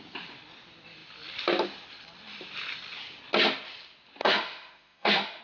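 Sharp striking blows: one about a second in, then four in a steady rhythm a little under a second apart, each dying away quickly. The blows fit tool strikes on wood, such as chopping.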